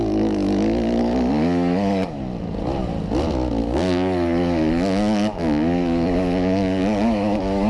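Motocross bike engine running hard at close range under race throttle, its pitch climbing and dropping again and again as the throttle is opened and closed, with brief dips about one and a half and five seconds in.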